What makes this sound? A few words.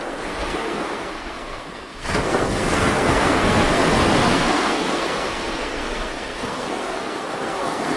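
ocean waves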